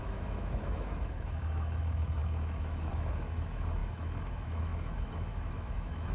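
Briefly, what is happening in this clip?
Farm tractor's diesel engine running steadily while the front loader carries and stacks large square hay bales, its low rumble swelling and easing as the tractor manoeuvres.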